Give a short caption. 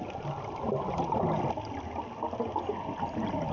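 Underwater sound of scuba breathing and bubbles, heard through a camera housing.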